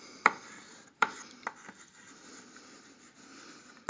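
Chalk writing on a chalkboard: three sharp taps in the first two seconds as the chalk strikes the board, then softer scratching strokes as the letters are drawn.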